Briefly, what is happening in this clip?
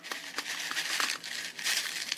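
Thin clear plastic dessert cup crinkling and crackling as it is handled, with scattered sharp clicks.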